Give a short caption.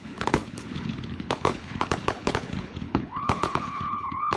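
Fireworks display going off.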